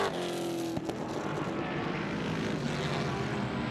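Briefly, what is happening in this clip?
Stock cars racing on an oval track, their engines running continuously while several cars pass close by one after another, the engine pitch falling away as each goes past.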